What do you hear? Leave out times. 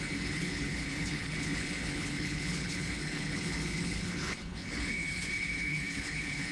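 Doosan Puma 2600SY CNC lathe cutting: a steady machine hum and hiss with a high steady whine from the cut.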